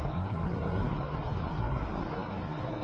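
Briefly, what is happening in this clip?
Loud, steady rushing noise of breaking surf and wind on the microphone, heaviest in the low rumble and swelling and easing slowly, with no engine or voice.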